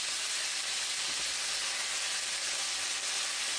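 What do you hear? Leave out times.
Bite-sized pieces of pork secreto sizzling steadily as they sear at high heat in olive oil in a frying pan.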